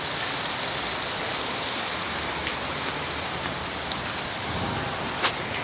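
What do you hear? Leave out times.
Steady hiss of heavy rain falling, with a few short sharp ticks.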